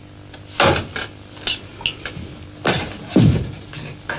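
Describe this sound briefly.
A series of about nine knocks and clunks at uneven intervals.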